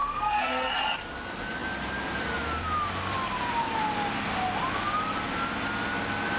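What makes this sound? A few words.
siren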